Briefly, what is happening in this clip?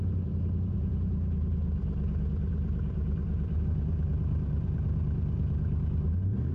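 2007 Dodge Ram 1500's 4.7-litre V8 running through a Flowmaster 50 Delta Flow muffler, heard at the tailpipe. It idles steadily.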